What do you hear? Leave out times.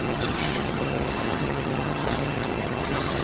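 Airport concourse ambience.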